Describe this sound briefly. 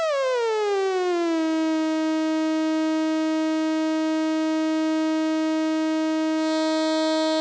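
Hexinverter Mindphaser complex oscillator sounding a steady drone tone rich in overtones.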